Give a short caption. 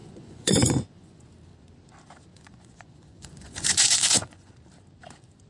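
Hard plastic survival-knife sheath being handled and its storage-compartment cover taken off: a string of separate clicks, scrapes and rattles.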